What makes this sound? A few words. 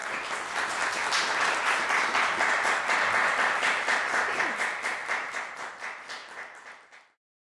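applause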